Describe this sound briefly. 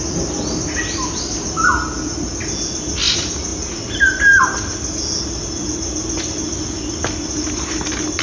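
Insects trilling steadily at a high pitch over a low steady hum.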